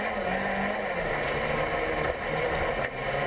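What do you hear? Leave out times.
Mercedes-Benz Supernasjonal rallycross car's engine at race speed, heard from inside the cabin, revving up and falling away over and over through corners and gear changes, with a few brief dips in level.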